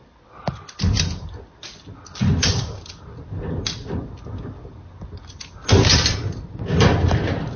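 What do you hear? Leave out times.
Wire stripper cutting and stripping electrical wires.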